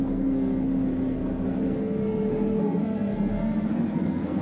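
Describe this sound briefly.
ASV RT-50 compact track loader's diesel engine running steadily, heard close up, with scattered cracks and snaps of branches from the brush load it is carrying.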